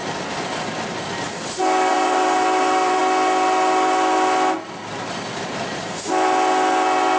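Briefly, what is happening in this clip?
Diesel locomotive's air horn sounding for a road grade crossing.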